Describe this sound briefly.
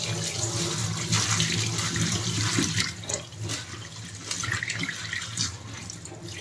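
Tap water running into a plastic mesh strainer of poha (flattened rice) over a stainless steel sink, splashing as the flakes are rinsed by hand.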